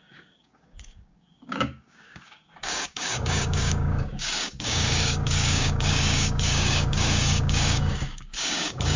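Airbrush spraying acrylic paint onto a crankbait in short on-off spurts, with a few brief pauses. A few soft clicks of a helping-hands clamp being handled come first.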